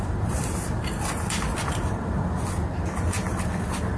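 Kitchen knife scraping the inside of a halved pumpkin, loosening the stringy pulp and seeds: faint scrapes with a few soft clicks, over a steady low hum.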